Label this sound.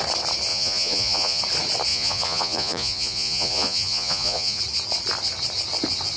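insects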